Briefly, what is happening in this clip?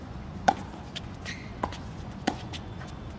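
Tennis balls struck by racquets and bouncing on a hard court during a baseline rally.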